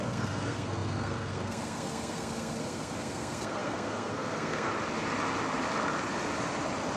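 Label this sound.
siren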